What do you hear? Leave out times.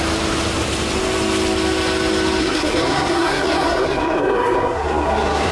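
Diesel freight locomotive's multi-note air horn sounding several long blasts, each a held chord, over the steady low rumble of the train.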